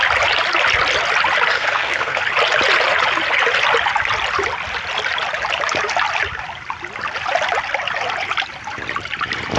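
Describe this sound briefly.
Muddy irrigation water rushing and splashing along an earthen field channel, flowing full into a wheat field.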